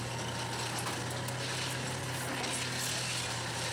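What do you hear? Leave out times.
An excavator's engine running steadily under load while its NPK SV500 hydraulic crusher works a chunk of reinforced concrete, with crunching and scraping of concrete and steel rebar.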